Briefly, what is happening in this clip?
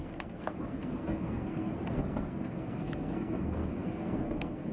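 Alstom Citadis 302 tram under way, heard from inside the car: a steady rolling rumble of wheels on rail, with a few short sharp clicks.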